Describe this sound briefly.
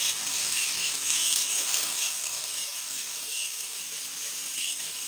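Handheld angle grinder with its disc grinding on a steel shaft-hub flange: a steady hissing grind that breaks off briefly a few times as the disc leaves the metal.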